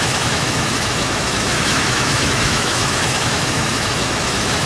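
Venison pieces sizzling steadily in a molasses and lime-juice glaze in a hot skillet, the glaze reducing and caramelizing.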